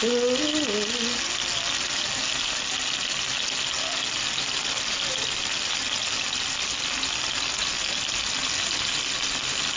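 Fish steaks shallow-frying in hot oil in a pan: a steady sizzle with a fast, fine crackle. A sung phrase trails off in the first second and a half.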